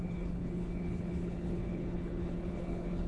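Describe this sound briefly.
Small boat's outboard motor idling steadily, with a few sharp knocks and clicks from the boat and tackle.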